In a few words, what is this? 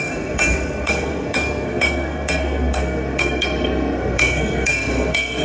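hammer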